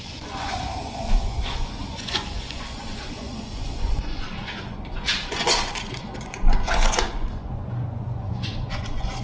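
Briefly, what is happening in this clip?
Breaded yogurt cake pieces deep-frying in hot oil with a steady sizzle, with metal tongs clicking against the pan as they are turned.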